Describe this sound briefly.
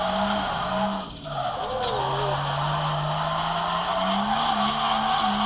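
Drift car's engine revving up and down through the corners while the tyres skid and squeal, heard from inside the cabin.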